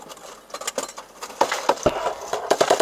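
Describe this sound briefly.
A belt of linked .50-calibre machine-gun cartridges clinking and rattling as it is handled and brought up to the gun.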